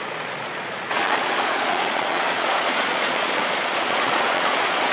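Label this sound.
ocean waves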